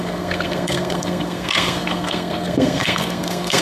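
Close-miked chewing of cooked octopus head: short wet mouth clicks and smacks every half second or so.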